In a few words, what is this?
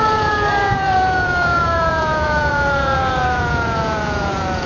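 fire siren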